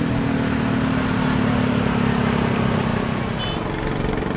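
A motor engine running with a steady hum that slips slightly lower in pitch and fades out about three and a half seconds in, over a steady rushing noise.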